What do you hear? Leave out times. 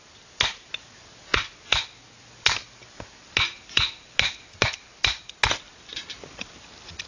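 Batoning firewood: a wooden baton knocking on the spine of a knife to split a log, a long run of sharp knocks, irregular and often in quick runs of two to five, with short pauses between the runs.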